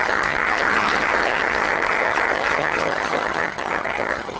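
Audience applauding: dense, steady clapping that starts at once and tapers off near the end.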